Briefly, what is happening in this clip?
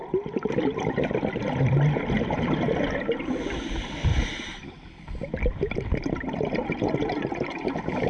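Scuba diver breathing underwater through a regulator.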